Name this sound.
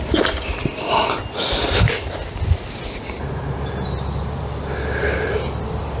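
handling noise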